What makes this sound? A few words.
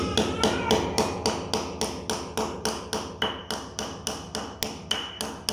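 tapping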